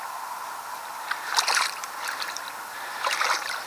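Shallow water sloshing and splashing around a pike being released by hand at the water's edge. Two brief louder splashes, one about one and a half seconds in and another near the end.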